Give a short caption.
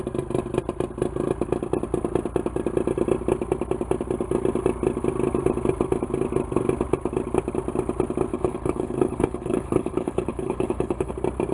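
1973 Johnson 50 hp two-stroke outboard motor running steadily with its cowling off, cooled by a garden hose while out of the water.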